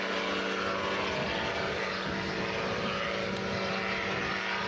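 Gyrocopter flying past overhead, its engine and pusher propeller running steadily at an even pitch.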